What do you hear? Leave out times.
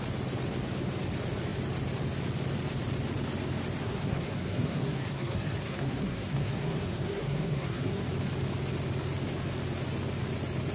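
Radial aircraft engine running with its propeller turning, loud, under a heavy rushing noise.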